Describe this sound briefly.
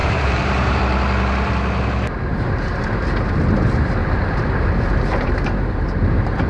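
Heavy farm machinery engines running steadily, heard in several short clips that cut abruptly from one to the next.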